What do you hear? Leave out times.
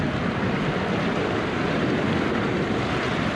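Sea surf washing onto a rocky shore.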